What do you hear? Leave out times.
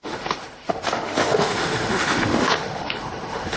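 Skateboard wheels rolling on hard ground, with sharp clacks of the board being popped and landed during tricks.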